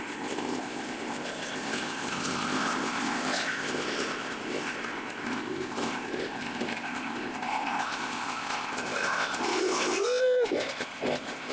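Dirt bike engine running, with voices, and a loud shout about ten seconds in.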